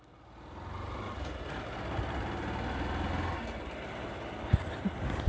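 Motorcycle pulling away and riding along, its engine and the rush of wind rising about half a second in and then holding steady.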